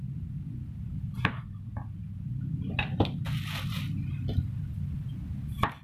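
Kitchen knife cutting eggplant on a wooden cutting board: several sharp knocks of the blade striking the board, with a short rustle about three and a half seconds in, over a steady low hum.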